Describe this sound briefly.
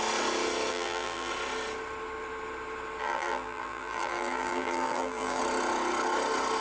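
A turning gouge cutting a spinning limb on a wood lathe.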